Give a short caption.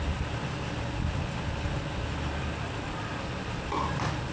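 Steady low outdoor rumble.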